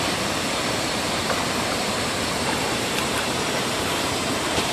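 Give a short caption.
Steady rush of running water.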